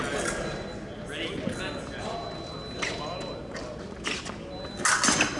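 Fencers' footwork, steps and stamps on the piste, during an épée bout, over a murmur of voices in a large hall. A louder cluster of sharp impacts comes near the end as one fencer lunges.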